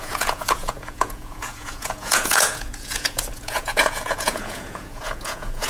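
A small cardboard accessory box being handled and opened by hand: scattered light clicks and rustles of card and paper, with a louder crackle about two and a half seconds in and a smaller one near six seconds.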